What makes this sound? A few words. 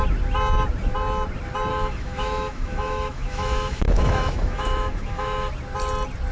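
explosion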